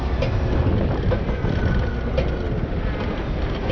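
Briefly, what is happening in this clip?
Loader engine running under load while pushing snow with a front plow blade, its pitch rising and falling as the revs change.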